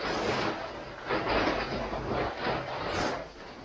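Rustling and crinkling of a large plastic bag and a foam sleeping mat being handled and pulled out, in irregular swells.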